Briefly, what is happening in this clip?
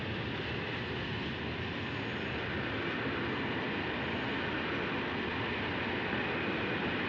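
Freight train of container wagons rolling past at speed.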